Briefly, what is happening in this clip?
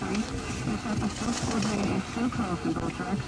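A flock of free-range brown hybrid hens clucking softly, a steady scatter of short, low murmuring calls, with a couple of faint clicks.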